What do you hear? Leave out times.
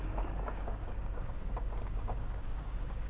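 Camper van rolling slowly over a gravel road, heard from inside the cab: a steady low engine and road rumble with scattered crackle and pops of gravel under the tyres.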